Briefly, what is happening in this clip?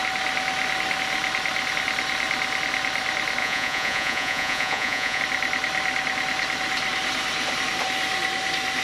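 Custom-built band sawmill running steadily while its blade saws through a large block of timber: a constant machine drone with a steady high whine.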